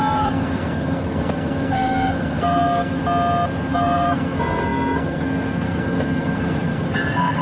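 The GE P42DC diesel locomotive of a VIA Rail passenger train runs steadily at the platform. Over it comes a string of short touch-tone beeps of varying pitch, like telephone keypad tones, in clusters, with three quick ones near the end.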